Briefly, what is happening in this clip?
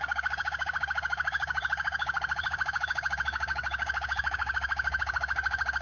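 Malinois waterslager canary singing one long trill.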